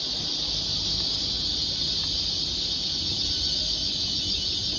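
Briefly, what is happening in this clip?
GWR Class 800 IET train braking into a platform at low speed: a loud, steady, high-pitched brake squeal over the low rumble of its underfloor diesel engines.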